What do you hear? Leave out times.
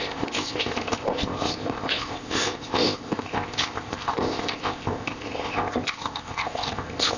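Close-miked eating of spicy stir-fried cup noodles.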